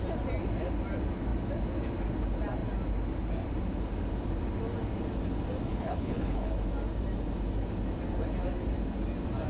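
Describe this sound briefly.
Steady jet engine and airflow noise inside an airliner cabin, heard from a window seat as the plane descends on final approach to landing.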